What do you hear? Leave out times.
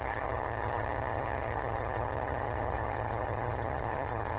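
Steady mechanical drone of machinery heard underwater, with three brief hissing bursts along the way.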